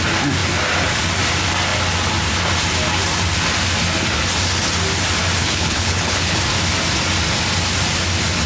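Grated zucchini ribbons sizzling in butter in an electric skillet, a steady hiss, while they are tossed with a silicone spatula.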